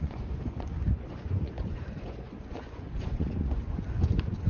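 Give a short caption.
Footsteps of a person walking on pavement, with a low rumble of wind on the microphone.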